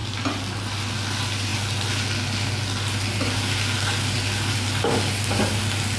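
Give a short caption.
Mushrooms, bell peppers and coriander being stirred with a spatula in a hot granite-coated nonstick frying pan just taken off the gas: a steady sizzle.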